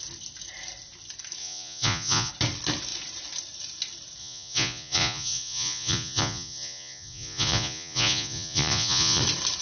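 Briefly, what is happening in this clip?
The last popcorn kernels popping in a covered pan of hot ghee and sugar after the burner is turned off, cooking on the remaining heat. Scattered sharp pops come at irregular intervals over a faint sizzle.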